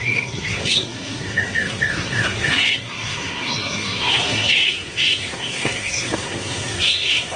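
Many caged birds chirping and calling together, with a quick run of about five falling chirps between a half and two and a half seconds in.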